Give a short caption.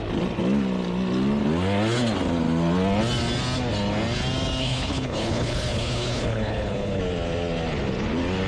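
Dirt bike engine ridden hard, its pitch rising and falling over and over as the throttle opens and closes through the gears.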